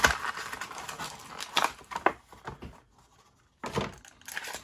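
Clear plastic blister bubble of a Hasbro Retro Collection carded action figure crinkling and clicking as the figure is worked free by hand, with a short pause about three seconds in before a few more clicks.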